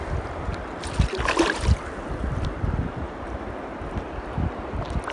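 Shallow river water splashing and lapping as a released fish swims off, with a couple of brief splashes. Wind rumbles on the microphone throughout.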